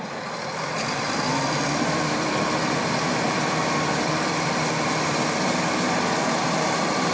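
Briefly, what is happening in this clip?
Shantui SD16 crawler bulldozer's diesel engine running steadily as the machine works.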